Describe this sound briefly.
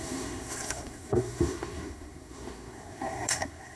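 Handling noise from a small plastic ionic air purifier case turned over in the hands, with scattered light clicks and knocks.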